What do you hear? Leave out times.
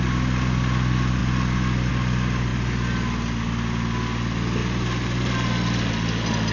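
Kubota B7100 compact tractor's three-cylinder diesel engine running steadily under the load of a drag box.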